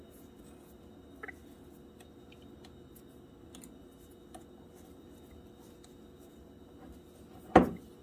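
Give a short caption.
Sparse small clicks and taps of an Allen key and metal engine parts being handled while screws are tightened into a model engine's crankcase, over a steady faint hum.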